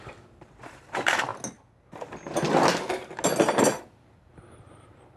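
Rummaging through a cluttered shelf of tools and parts: hard plastic and metal items clattering and scraping as they are shifted. The sound comes in several bursts, loudest around two and a half to three and a half seconds in.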